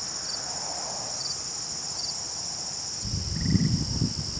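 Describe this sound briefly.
Outdoor ambience in several short clips.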